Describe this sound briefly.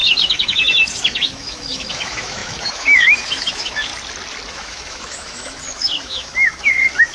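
Birds chirping and singing in short, repeated phrases.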